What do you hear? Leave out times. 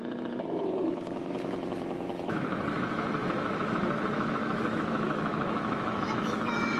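A 1:14 scale RC semi truck's engine-sound module plays a diesel engine note that rises and falls in pitch as the truck drives, over the chatter of a crowded hall.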